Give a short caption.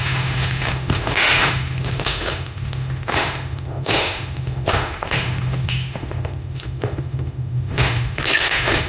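Purple glitter slime mixed with foam beads being squeezed and kneaded by hand: wet squishing with irregular sharp pops and crackles from trapped air.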